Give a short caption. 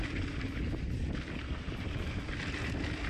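Mountain bike riding fast down a dirt singletrack: a steady rush of wind on the microphone and knobby tyre noise on the dirt, with scattered clicks and rattles from the bike over the trail.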